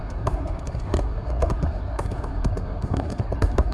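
Typing on a computer keyboard: irregular key clicks, several a second, with a few louder strokes near the end, over a steady low hum.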